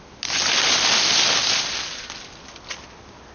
Movement of dry leaves bush
bush, foliage, leaf, leaves, rustle, rustling, texture, tree